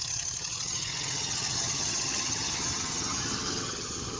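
Eicher 551 tractor's diesel engine running hard under load as it pulls a loaded sand trolley. The engine revs up as the sound begins and eases off briefly near the end.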